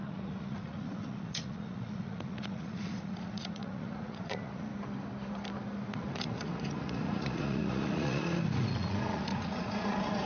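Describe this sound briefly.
A screwdriver clicks and scrapes on the rotary hook's screws of a Jack automatic sewing machine as they are tightened, a few separate small clicks, over a steady low hum.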